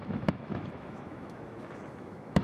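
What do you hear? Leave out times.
Aerial fireworks display: shells bursting in quick runs of sharp bangs and crackle.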